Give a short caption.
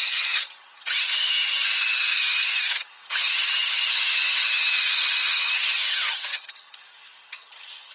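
Cordless drill spinning a wire wheel brush against a car's rear wheel hub, scouring off rust so the new brake disc sits flat.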